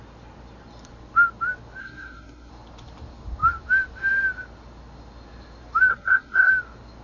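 A person whistling a short tune: three brief phrases of about three notes each, each note sliding quickly up into a clear steady pitch. The last note of the second and third phrases is held a little longer.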